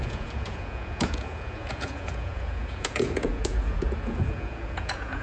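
Scattered sharp clicks and light knocks from objects being handled, the loudest cluster about two and a half seconds in, over a low steady hum.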